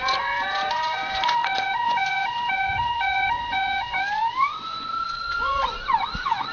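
Police siren going through its tones: a stepped two-tone hi-lo pattern with rising sweeps over it, then about four seconds in a long rising wail, then quick yelping chirps near the end before it cuts off.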